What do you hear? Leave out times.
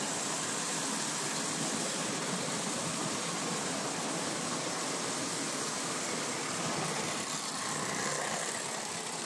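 Lionel O-gauge model trains running on steel track.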